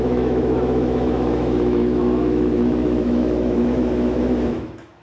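2018 Kawasaki Z900's inline-four engine idling steadily through an SC-Project titanium full-system exhaust, loud and even, then dying away about four and a half seconds in.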